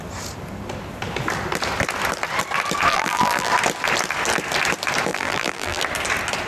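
Audience applauding: a small crowd's clapping, with separate claps audible, swells about a second in and dies away near the end.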